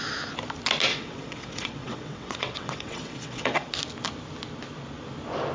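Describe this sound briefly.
Plastic clicks and snaps from a 3M reusable half-face respirator being handled and its head strap adjusted.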